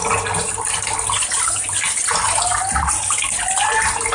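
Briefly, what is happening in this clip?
Kitchen tap running into a plastic bowl in a stainless steel sink while hands rub and rinse small fish, with water splashing.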